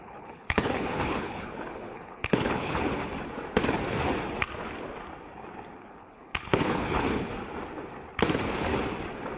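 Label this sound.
firework cake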